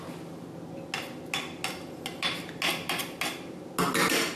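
Hand-held garlic press clicking and clattering as garlic cloves are squeezed through it, a string of short irregular clicks, with a few louder sharp knocks about four seconds in.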